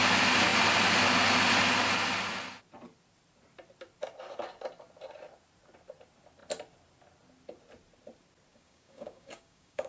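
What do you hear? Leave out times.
Milling machine spindle running steadily at constant speed while a small drill bores half way into a part held in the vise.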